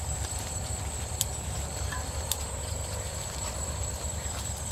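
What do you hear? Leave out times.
Outdoor ambience: a steady, high-pitched insect drone over a low rumble, with a few faint ticks.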